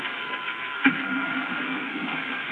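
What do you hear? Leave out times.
Steady, quiet electrical hum.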